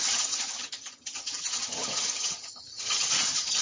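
Gift wrapping, paper and a plastic bag, rustling and crinkling as it is handled and pulled open. It comes in three stretches with short pauses between.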